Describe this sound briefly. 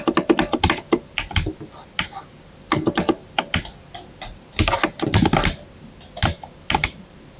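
Lubed switches of a 60% mechanical keyboard being typed on fast, in quick runs of keystrokes broken by short pauses.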